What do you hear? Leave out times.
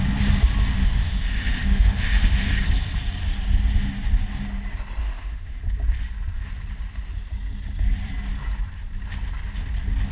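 Skis sliding and scraping over packed snow on a downhill run, a hiss that swells and fades through the turns, over heavy wind rumble on the microphone. Now and then a sharp clack.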